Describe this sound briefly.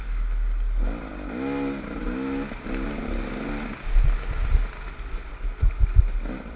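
Off-road dirt bike engine heard from the rider's helmet, revving up and easing off over and over as it is ridden along a rough trail. The bike clatters and knocks over the ground.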